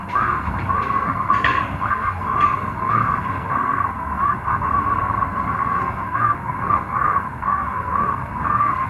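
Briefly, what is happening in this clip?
Wood fire burning in a fireplace, with scattered small crackles over a steady, wavering mid-pitched tone.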